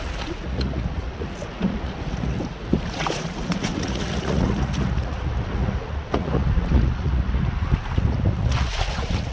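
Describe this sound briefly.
Wind rumbling on the microphone over choppy water lapping at a small boat, with scattered sharp knocks and splashes while a bass is fought and netted.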